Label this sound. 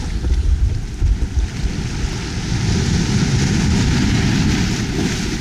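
ocean waves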